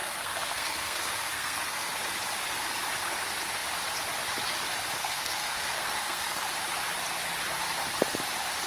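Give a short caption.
Steady hiss of water splashing into a pond.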